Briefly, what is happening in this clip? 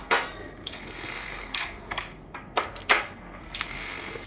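Harrison semi-automatic sock knitting machine being hand-cranked back and forth through a heel: swells of metallic clattering from the needles and cams on each pass.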